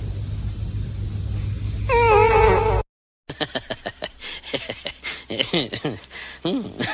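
Domestic cat meowing once, about two and a half seconds in, over a steady low hum. After a brief silence, a run of short falling whines among sharp clicks.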